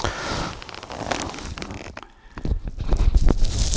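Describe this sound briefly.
Rubbing and scraping handling noise picked up by a lavalier microphone inside a Schuberth full-face helmet as the chin strap is undone and the helmet is pulled off.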